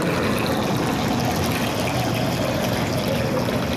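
Water poured from a glass pitcher into a baptismal font, a steady trickle.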